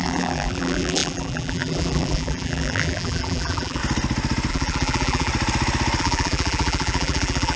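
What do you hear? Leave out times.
KTM enduro motorcycle engine revving unevenly on a dirt trail, with a sharp knock as the bike goes down. With the bike lying on its side, the engine runs on at a steady, fast even beat.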